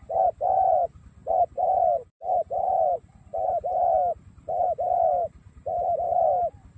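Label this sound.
dove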